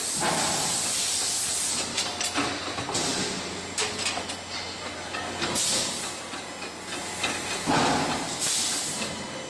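Electric screw forging press at work forging gear and clutch parts. A loud hiss stops about one and a half seconds in, short bursts of hiss come back every few seconds, and knocks and clanks fall in between.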